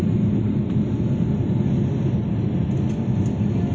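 Airliner cabin noise shortly after takeoff: the engines and rushing airflow make a loud, steady, low-pitched noise.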